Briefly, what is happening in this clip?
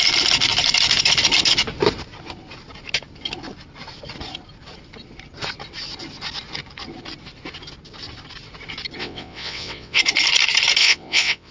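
Scratchy rubbing and scraping as a paper towel wipes oil over the blades and housing of a vintage three-blade grass shear.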